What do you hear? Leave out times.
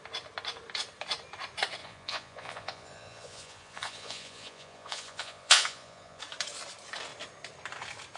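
Scattered clicks, taps and knocks of tools and objects being handled, irregular and a few louder than the rest, with no drill running.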